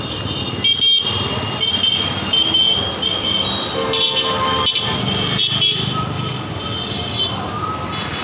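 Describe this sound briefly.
Street traffic noise from passing motorbikes and other vehicles, a steady low rumble. High-pitched horns sound again and again through most of it.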